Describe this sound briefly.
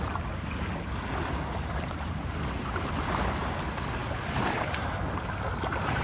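Lake Superior waves washing on the shore.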